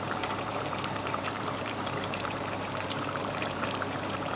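Pot of pepper soup simmering on the hob, a steady bubbling with many small irregular pops.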